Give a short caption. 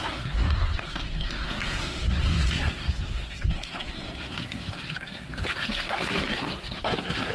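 Wind buffeting the microphone in uneven gusts, with shallow water and mud sloshing and splashing in short crackles.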